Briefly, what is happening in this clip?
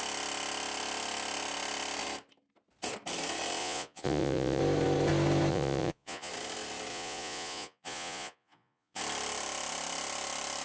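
Husky pneumatic air hammer with a hammer-style bit, rapid-firing against the seized U-joint and collar of a Toyota 4Runner's lower intermediate steering shaft to drive it off the steering-rack spline. It runs in long steady runs that stop and start abruptly several times.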